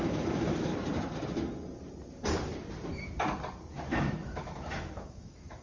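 Freight train's covered hopper cars rolling slowly past: a steady rumble of wheels on rail, then a series of sharp metallic clacks about once a second, the first the loudest.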